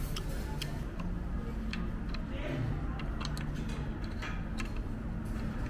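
Restaurant ambience: a low murmur of background chatter and a steady hum, with a scattering of short, sharp clicks and clinks of utensils on plates.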